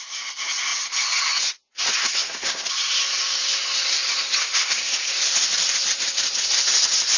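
Pneumatic air hammer running, a dense hiss of exhaust air with a fast chatter of the piston striking. It stops for an instant about one and a half seconds in, then runs on steadily.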